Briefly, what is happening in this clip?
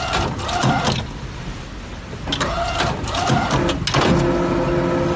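Kingdom DTF printer printing onto transfer film.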